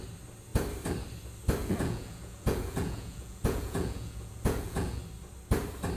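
Hydrostatic test pump working in steady strokes, a sharp knock about once a second, each with a short fading tail. The strokes are building water pressure in the test cylinder toward 5,000 psi.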